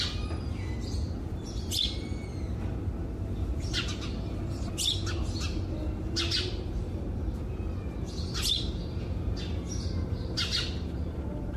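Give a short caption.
Birds chirping.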